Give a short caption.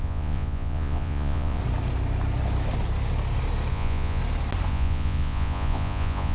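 BMW R 1250 GS boxer-twin engine running steadily as the motorcycle rides along a gravel road, under a constant low rumble.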